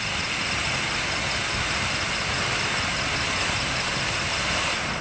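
Flower pot ground fountain firework hissing steadily as it sprays sparks, dying down about five seconds in. Crickets chirp in a faint regular rhythm in the background.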